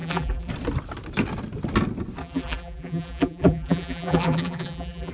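Irregular clicks, taps and rustles of gear being handled close to the microphone in a kayak: a phone and fishing rod knocking and scraping against the boat and its fittings.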